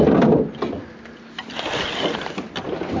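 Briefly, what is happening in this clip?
Irregular bursts of rustling and water noise as a hooked largemouth bass is fought and reeled in on a baitcasting reel, with a few faint clicks.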